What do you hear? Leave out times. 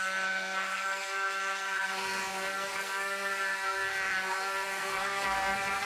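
Random orbital sander running on the plywood boat hull, a steady motor whine whose pitch wavers and dips slightly as the pad is pressed and moved.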